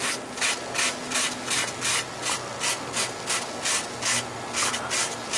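A cloth rubbing back and forth on a cello's varnished wooden top, wiping on wood stain in quick, even strokes, about three a second.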